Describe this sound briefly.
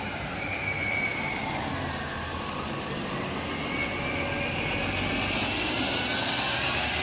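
City bus and street traffic running, with engine noise and gliding whines as the bus pulls away.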